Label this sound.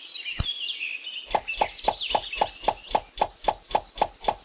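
knocking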